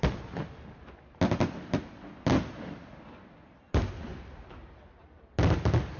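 Aerial firework shells bursting in the sky: a string of sharp bangs at irregular intervals, each followed by a rolling echo, with a quick cluster of several bangs near the end.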